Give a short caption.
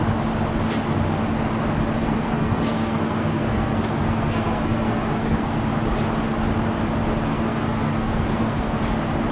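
Handheld plasma cutter cutting through the rusted steel frame around the old skid-plate bolts: a loud, steady hiss with a constant hum underneath and occasional sharp crackles.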